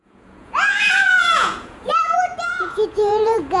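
A young child's high-pitched voice: one long, steady high call about a second in, then shorter pitched cries and syllables.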